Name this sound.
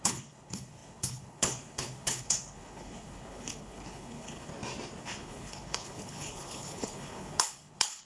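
slime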